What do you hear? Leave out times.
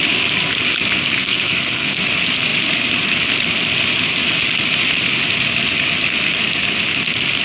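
Freezing rain falling steadily on the eagle nest and camera: an even hiss dotted with many small ticks.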